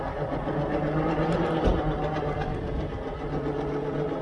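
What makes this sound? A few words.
winch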